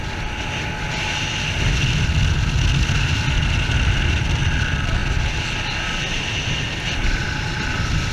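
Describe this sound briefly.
Wind buffeting a head-mounted camera's microphone in gusts, over a steady mechanical hum like a running engine.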